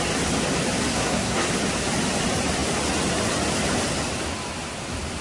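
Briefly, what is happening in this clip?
A waterfall's steady, dense rush of falling water.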